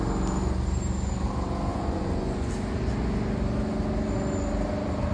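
Steady low hum of an engine running, with its pitch lines holding even.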